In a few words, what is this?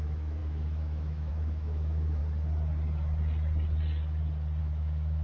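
car engine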